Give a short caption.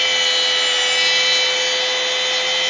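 Makita HS004G 40V brushless cordless circular saw with a 190 mm blade cutting timber.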